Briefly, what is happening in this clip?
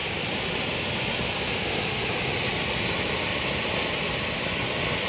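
Two Bugano/Zink gold firework fountains, No. 2 with blinker stars and No. 3 with colour stars, burning side by side with a steady rushing hiss of spraying sparks that builds in loudness.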